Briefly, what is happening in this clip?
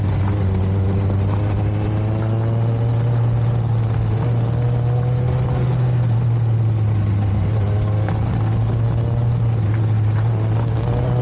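Motorcycle engine running under way, its pitch climbing and falling several times.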